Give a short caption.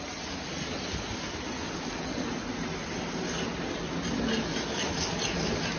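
Lionel postwar O gauge toy train, steam-hauled freight, running on three-rail tubular track: a steady rumble of wheels and motor.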